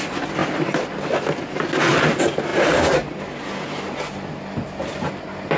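Hard plastic tool case scraping and sliding out of its cardboard box: two rustling scrapes in the middle, then a shorter one near the end as the case is handled.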